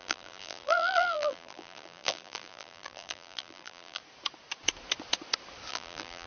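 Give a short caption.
Close-up eating sounds.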